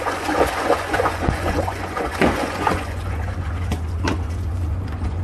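Water splashing and sloshing in a plastic kiddie pool as a dog stamps and paddles through it, with several sharper splashes at irregular moments.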